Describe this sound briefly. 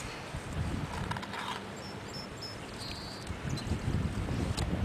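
Wind buffeting the microphone in low, uneven gusts, with faint scraping of hands digging in wet sand.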